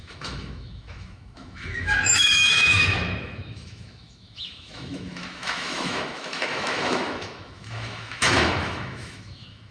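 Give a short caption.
Scuffing and handling noises as a man climbs onto a John Deere 1560 grain drill and works with bags of seed soybeans at its hopper.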